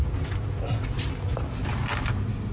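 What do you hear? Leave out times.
Scattered knocks, clicks and rustling of hands working at a snake enclosure, a cupboard-like door or panel being handled, over a steady low hum.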